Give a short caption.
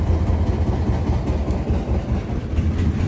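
Top-loading washing machine making a loud, steady ruckus, a low rumble with rapid knocking, while running a very small load of one pair of sweats, a vest and a few small items.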